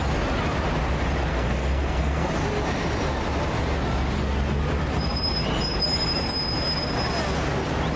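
A steady low rumble, with a thin high squeal held for about two seconds a little past the middle.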